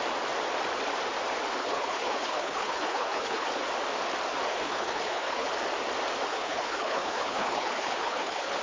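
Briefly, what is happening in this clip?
River water rushing over a shallow, stony riffle in a steady rush.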